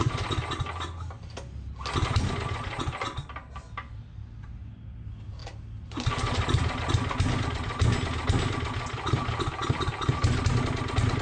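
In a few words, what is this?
generator engine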